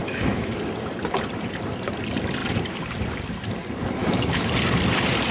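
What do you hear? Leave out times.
Wind buffeting the microphone over choppy river water.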